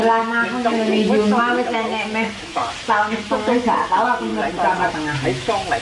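Voices talking throughout, the loudest sound, over food sizzling in a grill pan on a tabletop stove as it is stirred with chopsticks.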